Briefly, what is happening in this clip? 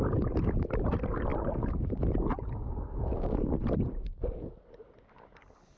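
Splash as an action camera plunges into lake water.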